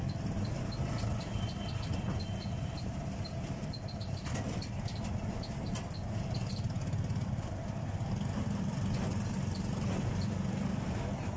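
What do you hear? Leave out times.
Auto-rickshaw engine running steadily as it drives, heard from the passenger seat, with road noise and light rattling ticks throughout.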